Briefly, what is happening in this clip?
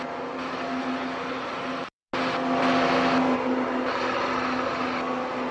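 Changlin 957 wheel loader's diesel engine running steadily as the loader drives across gravel.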